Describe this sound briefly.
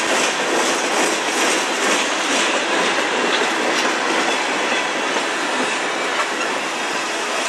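Freight train of tank cars and autoracks rolling past close by: steady noise of steel wheels on rail, with clickety-clack and the odd sharp click over the rail joints. A faint thin squeal from the wheels runs through it.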